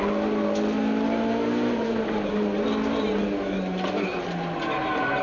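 Mitsubishi Mirage CJ4A rally car's four-cylinder engine, heard from inside the cabin, running hard at high revs at a fairly steady pitch that drops a little near the end.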